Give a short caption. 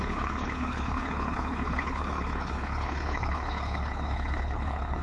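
Eicher 380 tractor's diesel engine running steadily under load while pulling a rotavator through the soil.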